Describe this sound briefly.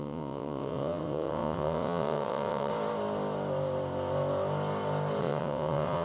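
Ford F-series pickup truck's engine at full throttle, pulling a heavy weight-transfer sled.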